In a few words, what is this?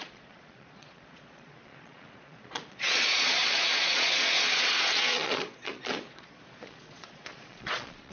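power drill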